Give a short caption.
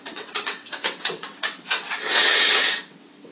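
Felt-tip marker scratching across paper on a clipboard in quick hatching strokes.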